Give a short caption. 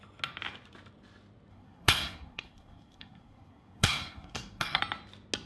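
Hand hammer striking a red-hot steel hoe blade on an anvil, with the anvil ringing.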